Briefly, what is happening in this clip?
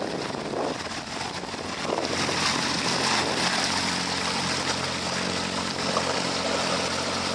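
80 hp Suzuki four-stroke outboard running steadily under way, with water rushing past the hull and wind on the microphone.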